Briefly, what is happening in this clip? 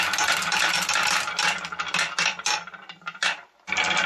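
Several balls rolling down wavy grooved wooden tracks, a rolling rattle full of clicks as they knock against the groove walls and each other.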